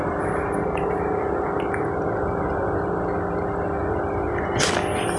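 Steady room hum with a few faint constant tones, like a motor or electrical hum, and a brief soft rustle about four and a half seconds in.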